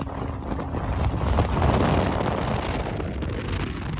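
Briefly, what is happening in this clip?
Wind buffeting the microphone of a fast-moving motorboat, mixed with the rush of water and spray off the hull.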